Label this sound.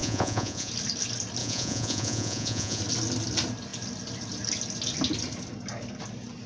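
water tap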